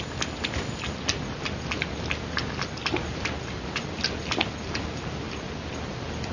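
Cat lapping water from a plate: faint, quick, irregular clicks of the tongue, about two or three a second, thinning out over the last couple of seconds.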